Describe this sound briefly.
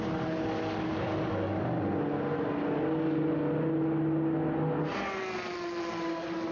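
Peugeot 9X8 hypercar's twin-turbo V6 at racing speed on track, over several separate passes. The engine note steps from gear to gear and falls away in pitch as the car goes by.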